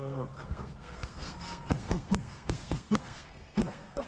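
Boxing gloves striking focus mitts in quick combinations, about eight sharp pops bunched in twos and threes from about a second in, most with a short grunted exhale from the puncher.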